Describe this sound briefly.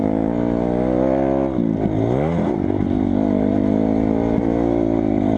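2008 Kawasaki 250 dirt bike engine revving hard under race riding, its pitch dropping and climbing again several times as the rider shifts, brakes and accelerates, with a clatter of the chassis over the rough track.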